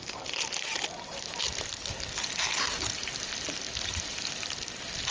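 Dry, papery onion skin crinkling and crackling as an onion is peeled with a small knife, in irregular crisp crackles, the loudest about a half and two and a half seconds in.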